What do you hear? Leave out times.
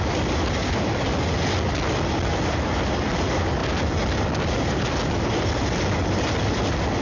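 Express passenger train running at speed, heard from onboard.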